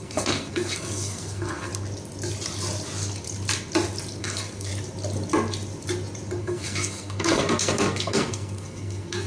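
Wooden spoon stirring mutton bones, masala and freshly added water in an aluminium pressure cooker: a wet sloshing stir with scattered knocks of the spoon against the pot, several together about seven and a half seconds in.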